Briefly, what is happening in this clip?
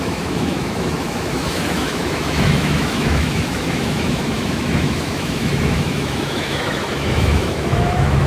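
Cabin noise of a vehicle driving on a wet road in the rain: the engine running under a steady rush of tyres on wet tarmac.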